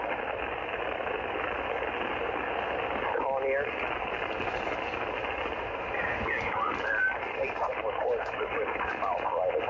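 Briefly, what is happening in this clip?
Icom IC-R30 receiver tuned to 8918 kHz upper sideband on the HF aeronautical band, putting out steady hiss and static.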